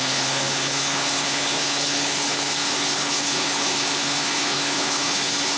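Titan thickness planer running unloaded at full speed on a test run after reassembly: a steady motor hum with several steady tones over a strong hiss from the spinning cutter head, beginning to run down right at the end. The owner hears it running a bit smoother.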